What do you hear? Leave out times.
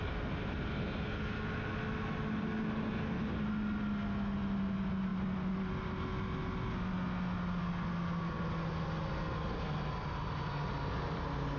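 Carbureted Yamaha YZF-R1's inline-four engine running steadily.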